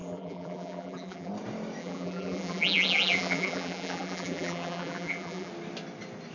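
A bird chirping a quick run of about four rising-and-falling notes about two and a half seconds in, over a steady low background hum. A few light clinks of metal tools come near the end.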